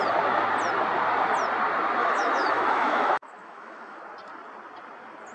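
Lesser goldfinches, adult and young, giving short, high, thin descending chirps about every half second over a steady loud rushing noise. A bit over two and a half seconds in, the rushing noise cuts off suddenly, leaving a much quieter background with a few faint high ticks.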